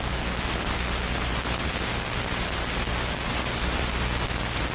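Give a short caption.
Steady hiss with faint scattered crackles and a low hum underneath: the surface noise of an old film soundtrack.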